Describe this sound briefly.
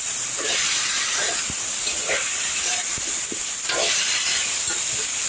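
Potato wedges and cauliflower frying in hot oil in a pan, a steady sizzle.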